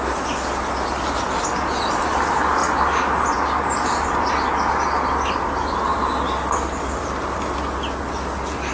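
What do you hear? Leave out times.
Small garden birds chirping and calling in short, high notes, scattered throughout, over a steady background hum.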